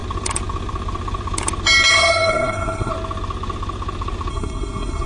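A tractor engine running steadily, with a couple of light clicks and then, about two seconds in, a single metallic strike that rings out like a bell and fades over a second or so.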